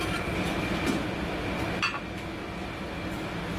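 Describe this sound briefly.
Steady kitchen equipment hum with a faint high whine, and scattered light clinks of a metal spatula against a metal pan as food is lifted out.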